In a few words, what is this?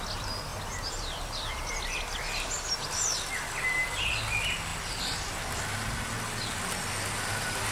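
birds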